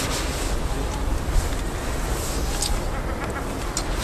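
A few light clicks from handling a Mamiya RB67 medium-format film camera, with a sharper click about three quarters of the way through and another near the end, over a steady low background rumble.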